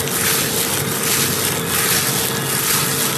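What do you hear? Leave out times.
Plastic-gloved hand squeezing and tossing wet glass noodles in a bowl.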